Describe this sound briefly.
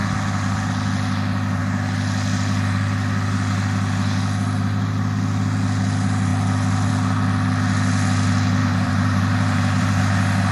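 Fiat 110-90 Turbo tractor's six-cylinder turbo diesel running steadily under load as it pulls a Krone silage wagon picking up grass. The engine grows steadily louder as the tractor comes closer.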